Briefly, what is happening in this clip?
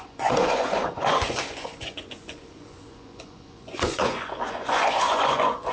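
Paper pages of a softcover adventure booklet rustling as they are flipped by hand, with the booklet shifting against a cardboard box.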